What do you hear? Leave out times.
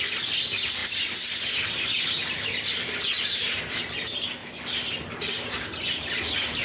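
A large flock of budgerigars chattering and warbling without a break, with many overlapping chirps.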